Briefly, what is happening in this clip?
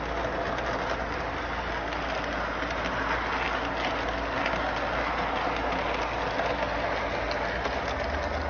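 Electric model train rolling along its track, with a steady rumble of motor and wheels that grows louder toward the later part as the train comes nearer, over a constant low hum.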